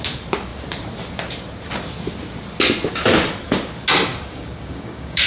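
Irregular knocks and clatters of tools and loose metal parts being handled and set down on a motorcycle lift, about a dozen in all, the loudest about three and four seconds in.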